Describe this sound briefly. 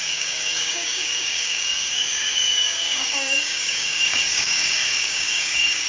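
Small coaxial RC toy helicopter's electric motors and rotors whining steadily at a high pitch.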